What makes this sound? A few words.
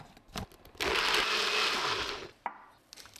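blender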